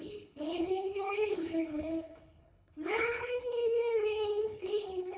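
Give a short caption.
A young boy singing unaccompanied in sustained phrases.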